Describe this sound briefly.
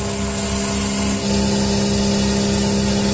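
Emco F1 CNC milling machine with an end mill cutting an aluminium plate: steady spindle hum and machining noise as the cutter runs along the profile.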